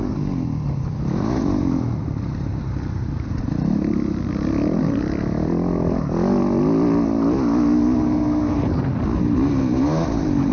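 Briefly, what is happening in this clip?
Motocross dirt bike engine at race pace, repeatedly revving up and falling off as the rider works the throttle and shifts through the corners.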